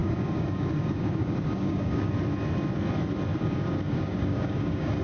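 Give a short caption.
Boeing 777 jet engines heard from inside the cabin spooling up to takeoff thrust as the aircraft rolls down the runway.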